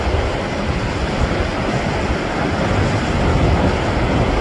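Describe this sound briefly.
Sea waves washing steadily over a rocky shore, with wind buffeting the microphone.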